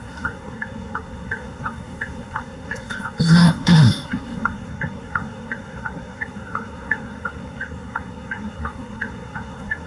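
A person coughs twice in quick succession about three seconds in, over a faint low background hum. A faint, regular ticking, about three a second, runs underneath.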